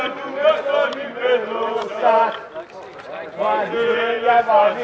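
Football supporters' male voices chanting and shouting, with long held notes from several voices overlapping.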